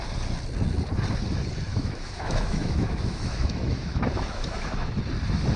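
Wind rushing over an action camera's microphone as a mountain bike descends a dirt trail at speed, with tyre noise on the dirt and frequent short rattles and knocks from the bike over bumps.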